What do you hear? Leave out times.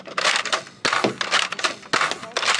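A battery-powered plastic toy sounding after its red button is pressed.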